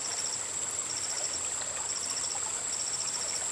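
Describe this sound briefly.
Insects chirping.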